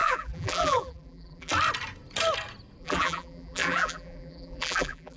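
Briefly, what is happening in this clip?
A wooden puppet tumbling down a long flight of stone steps.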